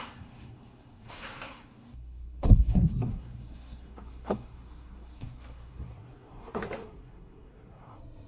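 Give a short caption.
Kitchen handling noises: a few short knocks and clatters.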